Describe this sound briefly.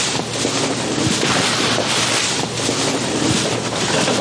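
Wind buffeting an outdoor microphone over the bustle of a crowd settling into chairs, with scattered knocks and footsteps.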